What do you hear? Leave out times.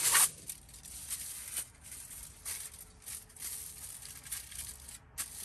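Packaging being torn and crinkled by hand, with scattered handling clicks, over a steady low rumble.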